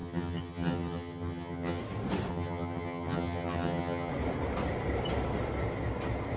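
EMD FP7 diesel locomotive running close by, its engine humming steadily while its wheels click over the rail joints every half second or so.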